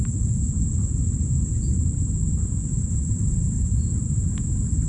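A steady, high-pitched drone of crickets over a low, steady rumble of wind on the microphone, with a faint click or two.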